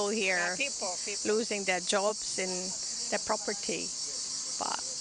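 A steady, high-pitched chorus of cicadas runs under a woman's speech.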